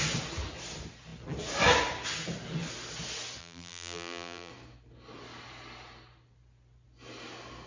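A person breathing forcefully through a kung fu form: a strong exhale about one and a half seconds in, then softer, spaced breaths that grow fainter.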